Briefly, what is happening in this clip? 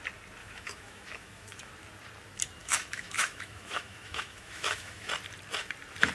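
Close-up mouth sounds of eating dal and rice: wet chewing and many short lip-smacking clicks.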